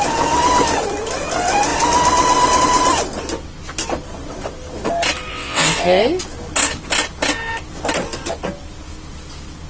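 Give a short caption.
Husqvarna Viking electric sewing machine stitching in several short runs, its motor whine rising as it speeds up and falling away as it stops.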